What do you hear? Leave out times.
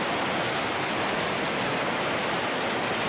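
Steady rush of a mountain stream cascading over boulders and small falls, an unbroken even roar of water.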